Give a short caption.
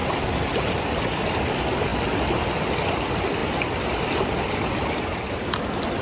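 Shallow creek running over rocks: a steady rush of flowing water.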